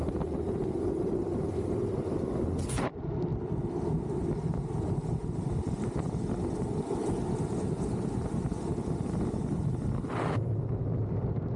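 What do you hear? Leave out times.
Wind rushing over the microphone and a street luge's wheels rolling on asphalt at speed, a steady rushing noise.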